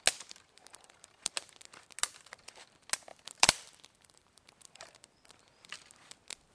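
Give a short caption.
Small campfire of twigs crackling, with irregular sharp snaps and pops, a few much louder than the rest, as sticks are laid onto it.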